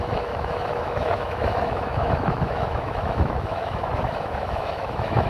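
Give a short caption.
Motorcycle running along a road, its engine under a steady rush of wind over the microphone.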